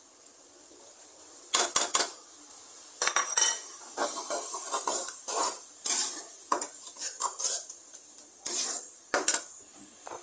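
A steel ladle scraping and knocking against a steel kadai in irregular strokes as tomato-and-spice masala is stirred while it fries, over a faint steady sizzle. The stirring starts about one and a half seconds in.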